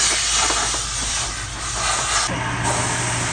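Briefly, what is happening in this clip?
A short sharp hiss of air.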